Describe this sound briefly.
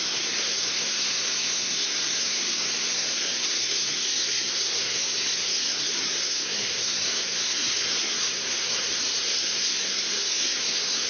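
Covered hopper cars of a freight train rolling past close by: a steady, loud noise of steel wheels running on the rails.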